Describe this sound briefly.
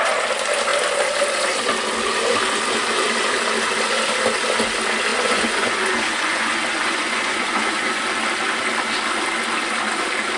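A pork chop sizzling steadily as it deep-fries in hot oil in a Presto electric deep fryer, with a few faint clicks.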